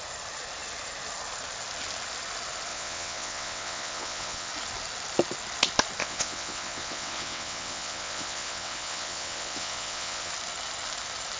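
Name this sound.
ambience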